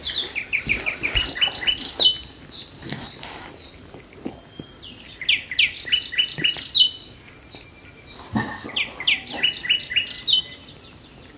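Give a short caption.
Small songbirds chirping and trilling in quick runs of notes, over and over.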